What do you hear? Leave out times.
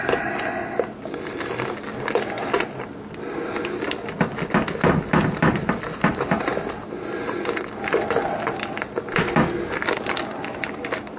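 Knife cutting and tearing through tough plastic vacuum packaging on a corned beef brisket: irregular crinkling and crackling with many sharp snaps.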